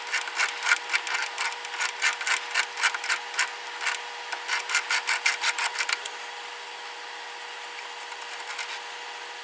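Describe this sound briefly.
Small metal lathe running with a steady motor hum while a threading die cuts a 1/4-28 thread on a bronze screw blank.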